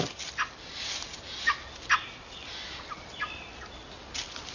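Japanese macaques giving a few short, harsh calls, the loudest right at the start, with small birds chirping briefly in the background.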